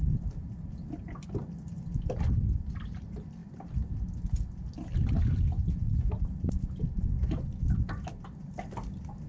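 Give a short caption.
Water sloshing, trickling and dripping around a kayak, with irregular knocks and splashes from handling.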